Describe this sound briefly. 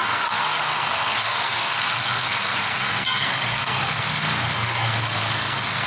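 Cabbage, potatoes and fish head sizzling as they fry in a metal wok while a metal spatula stirs them, scraping and knocking against the pan.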